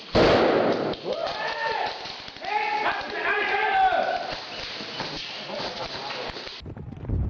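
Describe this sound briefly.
Battle-scene soundtrack.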